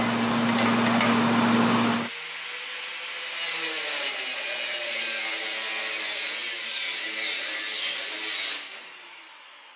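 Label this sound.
metal shop tools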